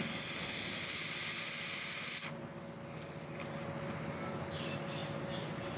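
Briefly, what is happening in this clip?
A loud, steady, high-pitched whistling buzz from an animal.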